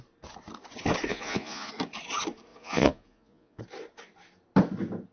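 Cardboard case flaps opened and boxed card packs slid out against the cardboard, rubbing and scraping, then hobby boxes set down on the table with two knocks near the end, the second the loudest.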